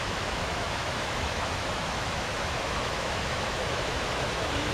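Steady rushing noise of a waterfall's falling water.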